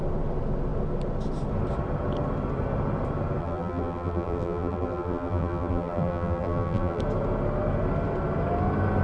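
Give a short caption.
The coach's rear-mounted turbocharged 12-litre six-cylinder Scania DSC12 diesel, heard from inside the passenger cabin, pulling under load. Its note climbs in pitch and drops back a few times.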